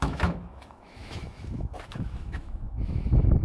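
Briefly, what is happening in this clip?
Large plastic wheelie-bin lids being lifted and knocked.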